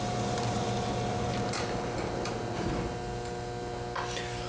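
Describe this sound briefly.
Trimming tool scraping a clay teapot lid on a spinning pottery wheel: a steady rasping rub over the wheel's constant hum.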